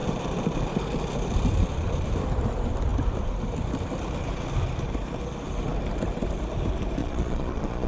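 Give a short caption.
Miniature steam train running steadily along its track: a continuous rumble and rattle of the train in motion.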